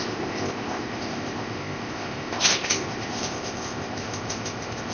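Cubes of feta being pressed down into a glass jar: faint clicks and scrapes, with two sharper clicks about two and a half seconds in, over a steady low hum.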